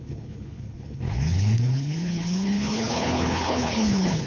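Off-road SUV's engine revving hard under load as it climbs a steep rock ledge. The revving starts about a second in, rises in pitch, holds, then drops near the end, over a loud rushing noise.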